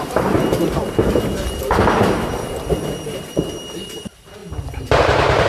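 Three heavy gunshot reports in the distance, one near the start, one about two seconds in and one about five seconds in. Each rolls on in a long echo that fades over a second or two.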